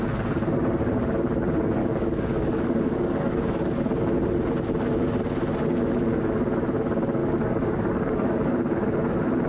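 Helicopter hovering overhead: a loud, steady drone of rotor and engine that holds the same pitch throughout.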